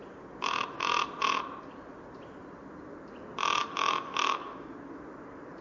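A crow cawing: two series of three short, harsh caws, the first series about a second in and the second about three seconds later.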